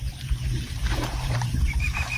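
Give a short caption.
Wind rumbling on the microphone at open water, over a faint steady hum.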